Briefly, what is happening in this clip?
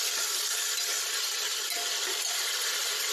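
Sliced onions and green capsicum sizzling in oil over a high flame, stirred with a steel ladle that scrapes and knocks against the metal pot.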